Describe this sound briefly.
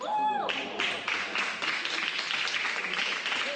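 Table tennis rallies: the ball clicking quickly back and forth off the rackets and the table.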